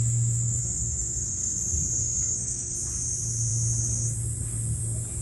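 A steady, high-pitched insect chorus, shifting slightly lower in pitch partway through, over a faint low hum.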